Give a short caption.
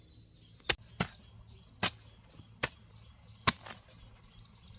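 Hand hoe chopping into grassy soil, over and over.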